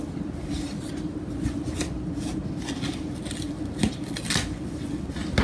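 A mailed package being opened by hand: faint rustling of its paper and plastic wrapping, with a few sharp clicks, the loudest about three and a half to four and a half seconds in.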